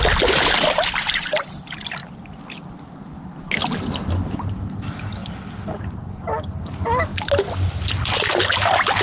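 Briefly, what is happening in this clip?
Water splashing and sloshing in several bursts.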